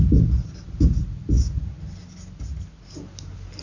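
Marker pen writing on a whiteboard: a run of short scratchy strokes as a line of words is written, most of them in the first two seconds and fainter ones after.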